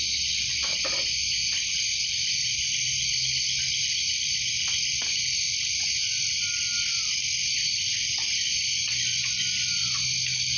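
Tropical forest night chorus of insects and frogs: a steady high-pitched drone of crickets with a few short falling calls over it. There are a few light clicks.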